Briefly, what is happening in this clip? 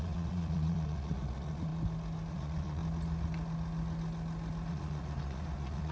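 Heavy diesel earthmoving machinery running.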